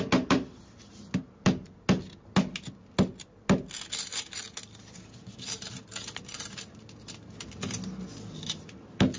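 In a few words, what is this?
knife on phone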